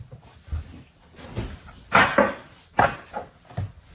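Handling noise of tarot cards being picked up and set down on a table: a handful of short knocks and rustles, the loudest about two seconds in.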